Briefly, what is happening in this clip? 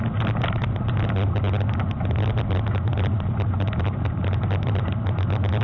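Mountain bike rolling fast over a dirt trail, picked up by a handlebar-mounted action camera: a loud, steady rumble of wind and tyre noise with constant small rattles and knocks from the bike.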